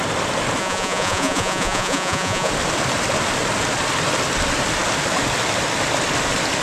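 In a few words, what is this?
stream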